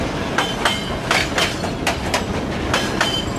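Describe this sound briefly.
Freight wagons rolling past close by, their wheels clicking rapidly and steadily over the rail joints.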